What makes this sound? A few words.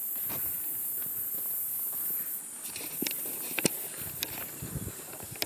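footsteps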